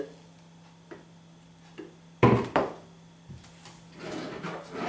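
Kitchen handling sounds: a few light clicks, then one sharp knock about two and a half seconds in, the loudest sound, followed by rustling near the end.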